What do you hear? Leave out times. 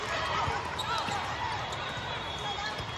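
A volleyball rally in a big echoing hall: the ball is struck sharply a few times, sneakers squeak on the court, and the crowd murmurs throughout.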